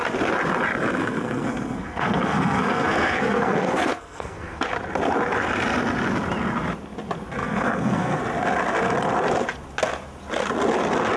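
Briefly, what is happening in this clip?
Skateboard wheels rolling over a rough surface.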